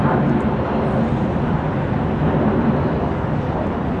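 Motorboat passing at cruising speed: a steady engine rumble mixed with the wash of its bow wave and wake.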